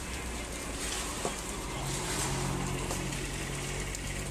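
Steady background hum and hiss, with a low drone that swells about one and a half seconds in and fades out a couple of seconds later, and a couple of light clicks.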